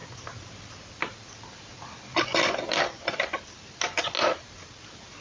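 Small metal clicks and rattles of watchmaker's tools against a watch movement clamped in a metal movement holder: a single click about a second in, then two short bursts of clicks.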